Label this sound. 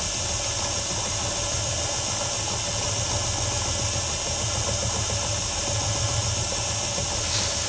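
electric spinning wheel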